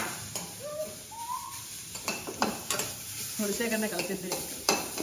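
Steel pot lid and utensils clinking several times over a pan of greens sizzling as they are sautéed. A toddler makes a few short high vocal sounds.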